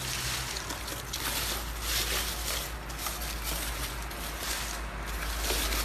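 Dry leaves rustling and crackling irregularly as hands rummage and rearrange them in a cardboard box, over a low steady rumble.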